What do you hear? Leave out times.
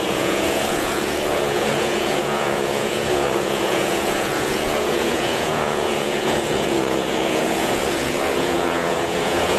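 Engines of two stunt vehicles racing round the vertical wooden wall of a Well of Death drum, running hard without a break. The pitch wavers up and down over and over as they lap the drum.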